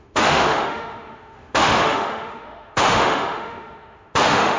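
.40-calibre Glock pistol fired four times, roughly a second and a half apart, each very loud shot followed by a long echo off the walls of the indoor range.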